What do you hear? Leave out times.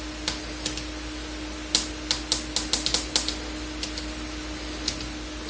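Small tactile push-button switches on a breadboard clicking faintly under a finger: single clicks, and a few quick runs of several presses, over a steady faint hum and high whine.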